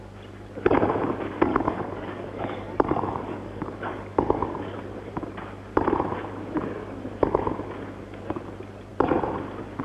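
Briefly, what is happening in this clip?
Tennis ball struck back and forth in a long baseline rally on a clay court.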